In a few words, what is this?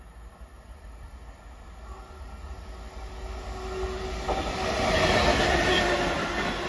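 freight train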